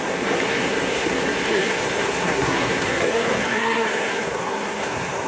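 Suburban electric multiple unit running past on the rails: a steady rush of wheel and running-gear noise with a faint whine. It eases off slightly near the end as the last car draws away.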